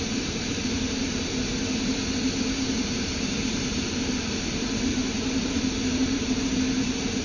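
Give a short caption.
Air spray gun hissing as it sprays paint onto a car panel, over the steady hum of a paint spray booth's ventilation fans.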